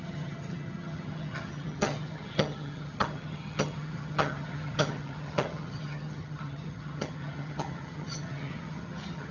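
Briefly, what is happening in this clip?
Meat cleaver chopping chicken on a wooden log chopping block, over a steady low hum.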